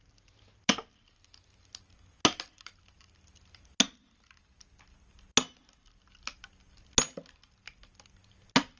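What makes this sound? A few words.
sledgehammer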